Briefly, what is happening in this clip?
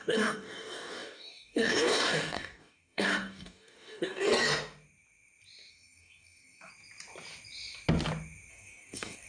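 A man coughing and clearing his throat in several short bursts, followed later by a knock and a click over a faint steady high whine.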